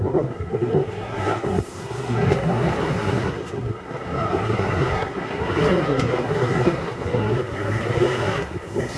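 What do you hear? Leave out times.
Bilevel commuter train coaches rolling past at close range as the train leaves the station: a steady rumble of wheels on rail with clicks over the rail joints and a thin, steady wheel squeal.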